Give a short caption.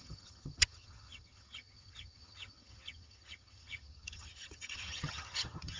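Baitcasting reel being wound in.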